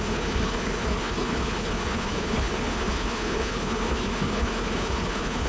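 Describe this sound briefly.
Steady buzzing of many honey bees flying around the hive boxes, over a steady low throb.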